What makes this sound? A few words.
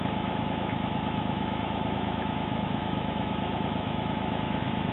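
engine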